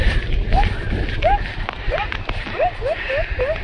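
A young child's voice making short rising little sounds, about ten in a row at roughly three a second, over a low rumble of wind on the microphone.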